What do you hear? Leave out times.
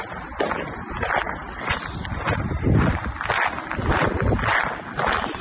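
Footsteps and rustling as someone pushes through tall dry weeds and brush, over a steady high insect chorus.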